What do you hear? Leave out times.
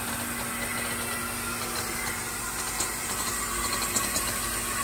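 A glass-turntable optical inspection machine for small screws running.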